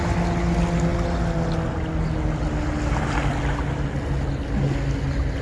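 A speedboat's engine drones steadily across the water, its pitch drifting slowly lower, over a steady hiss of wind and water.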